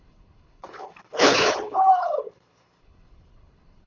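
A short clatter as the side of a refrigerator falls off, then a brief scream that falls in pitch.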